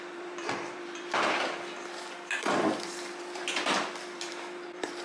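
Kitchen clatter of a metal spoon knocking and scraping in a stainless steel mixing bowl, a handful of sharp knocks with the loudest about one and a half seconds in. A microwave oven hums steadily underneath.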